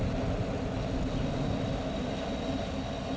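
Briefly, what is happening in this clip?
Steady road and wind noise from a bicycle riding on a wet street, heard from a handlebar-mounted camera.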